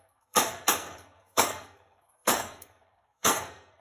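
Handgun fired at an indoor shooting range: five sharp shots, a quick pair about half a second in, then three single shots about a second apart, each trailing off in the range's echo.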